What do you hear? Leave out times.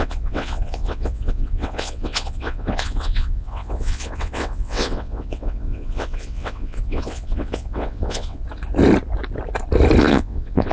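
Close-up mouth sounds of eating: biting into and chewing a crusty baked bun, with many small crunches and wet mouth clicks.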